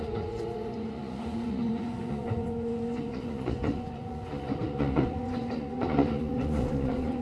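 Kintetsu 22000 series limited-express electric train heard from inside the car as it pulls away. The inverter and traction-motor whine climbs slowly in pitch while the train accelerates. From about halfway through, the wheels clack over rail joints and points.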